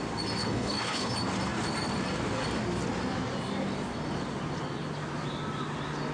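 Street background noise with a steady low hum and a short, louder noise about half a second in.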